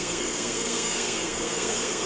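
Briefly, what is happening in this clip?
Electric water pump for a pressure-tank system running with a steady hum.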